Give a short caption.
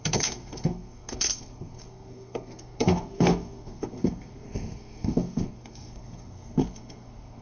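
Irregular sharp clicks and taps of a small precision screwdriver and loose screws against a hollow plastic RC boat hull as the screws are worked out, with a few louder knocks now and then.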